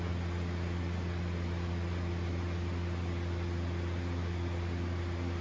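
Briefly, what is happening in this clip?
Cabin drone of a DHC-6-300 Twin Otter's two turboprop engines and propellers in flight.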